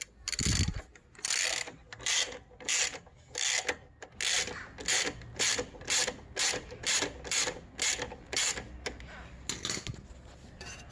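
Socket ratchet wrench clicking through a run of strokes, about two a second and speeding up slightly, as a nut is backed off the mounting bolt for a motorcycle crash protector. One single sharper click comes near the end.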